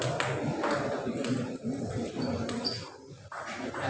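A table tennis ball clicking a few times at irregular moments between points, with a short voiced call in the hall about halfway through.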